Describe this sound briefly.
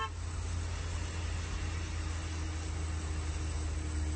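Truck engine running steadily, heard from inside the cab on the move.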